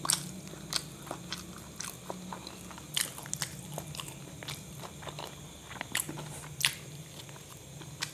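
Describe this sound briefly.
Close-miked chewing and biting of a crispy KFC burger, with irregular crunches and sharp wet mouth clicks running throughout.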